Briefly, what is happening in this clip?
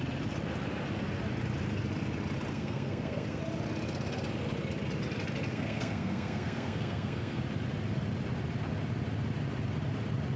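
Motorcycle engine running steadily at low speed, with other motorbikes' engines close by in slow traffic.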